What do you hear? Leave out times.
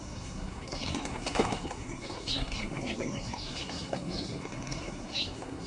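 Many small birds chirping in short, repeated calls, with wings fluttering as they fly in and out.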